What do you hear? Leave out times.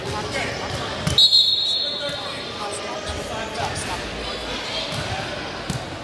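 A basketball bouncing on a hardwood gym floor amid gym chatter.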